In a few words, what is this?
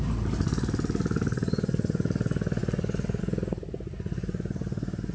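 engine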